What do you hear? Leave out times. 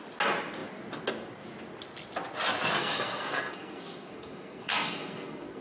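Scattered knocks and clicks from handling the microwave oven's sheet-metal cabinet and a screwdriver on a wooden workbench.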